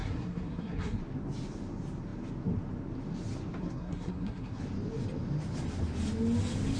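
Electric tram pulling away and picking up speed: a low rumble of the wheels on the rails with a few light knocks, and from about halfway through the whine of the traction motors rising steadily in pitch as it accelerates.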